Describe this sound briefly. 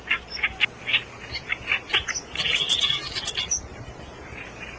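Oriental reed warbler nestlings begging at the nest as the parent brings food.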